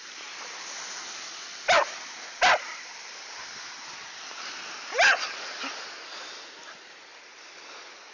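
A sprocker spaniel barking three times, loud and sharp: two barks close together about two seconds in, then a third a few seconds later.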